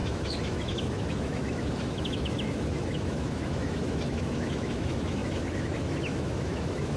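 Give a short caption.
Open-air ambience: a steady low background rumble, with small birds giving scattered short high chirps and brief bursts of calls.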